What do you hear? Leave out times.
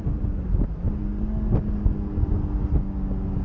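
Honda S2000's four-cylinder engine under hard acceleration on track.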